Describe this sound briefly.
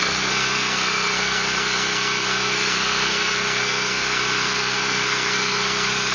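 Small engine of a motorized concrete power buggy running steadily at a constant speed, an even hum that does not rise or fall.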